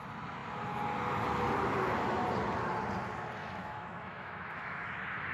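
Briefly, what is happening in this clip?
Road traffic passing close by.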